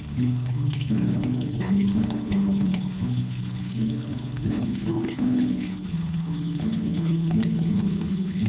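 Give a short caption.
Ground masala paste frying in hot oil with cumin seeds, sizzling steadily while a spoon stirs and scrapes it around the pan.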